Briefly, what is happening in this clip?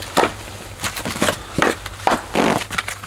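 Firewood being split with an axe on a chopping block: a run of sharp wooden knocks and cracks at irregular intervals, with split pieces clattering onto the pile.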